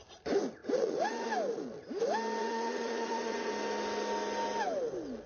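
Pro Boat UL-19's Oxidean Marine 4082 brushless motor spun up with the boat out of the water: a short throttle blip, then an electric whine held at one steady pitch for about two and a half seconds before it winds down. A click comes about half a second in.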